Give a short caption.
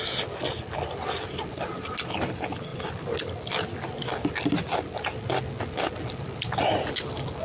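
Close-up eating sounds: biting into a chicken leg and chewing, with many sharp wet smacks and clicks, and fingers mixing rice on a plate.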